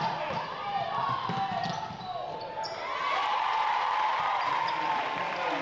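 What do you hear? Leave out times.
Basketball game sound in a gym: a ball being dribbled on the hardwood floor, under the shouts and chatter of players, coaches and spectators.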